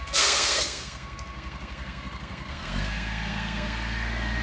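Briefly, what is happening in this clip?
Automated side-loader garbage truck running with its engine revved to drive the hydraulic arm.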